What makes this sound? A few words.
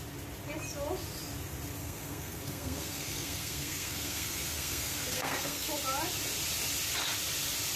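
frying food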